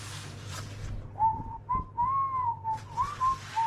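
A person whistling a short tune of several clear notes with slides between them, starting about one and a half seconds in. Before the whistling, a brief rustle of a paper towel wiping a knife.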